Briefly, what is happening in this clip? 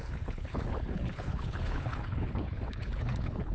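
Wind buffeting an action camera's microphone on a mountain bike ride, a steady low rumble, with the bike rattling and knocking over a rough dirt trail.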